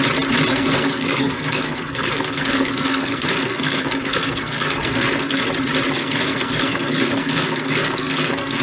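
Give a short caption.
Cobbler's outsole stitching machine running, a rapid even clatter over a steady hum as it stitches a new leather sole onto a shoe.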